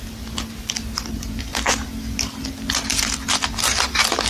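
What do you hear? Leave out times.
Thin foil wrapper crinkling and tearing as it is peeled by hand off a chocolate ball.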